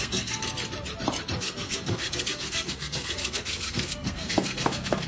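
A hand file rasping along the edge of a steel bar in quick, repeated strokes, with a few light knocks of metal in between.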